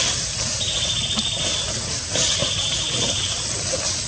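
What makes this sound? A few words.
insect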